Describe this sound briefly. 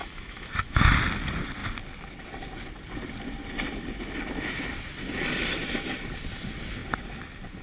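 Snowboard edges sliding and scraping over packed snow, a steady hiss that swells and fades with the turns.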